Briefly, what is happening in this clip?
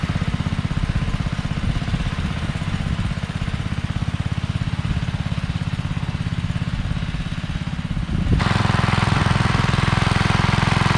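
Simplicity 2010 garden tractor's engine running steadily as it pulls a cultivator through the soil between rows of corn.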